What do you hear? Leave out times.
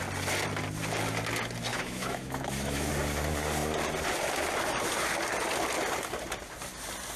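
Plastic garbage bags and loose rubbish rustling and crinkling as gloved hands dig through them, with scattered clicks and clatters of packaging.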